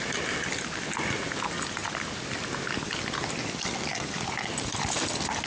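Dog eating a soft pumpkin muffin out of a bowl: faint, irregular chewing and mouth clicks.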